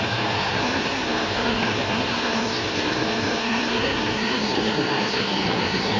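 Modified diesel pulling tractor's engine running flat out under heavy load while dragging a weight-transfer sled, a loud steady drone with no letup.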